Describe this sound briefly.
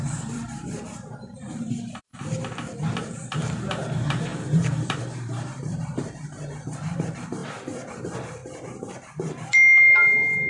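Charcoal pencil scratching and rubbing on drawing paper in short, repeated shading strokes.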